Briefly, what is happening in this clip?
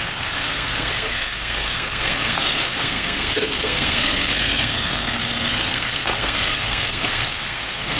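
Cheese-filled dough pastries shallow-frying in hot vegetable oil, a steady sizzle and crackle with a few clicks of metal tongs.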